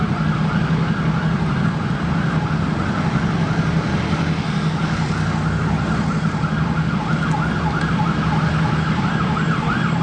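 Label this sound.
ambulance siren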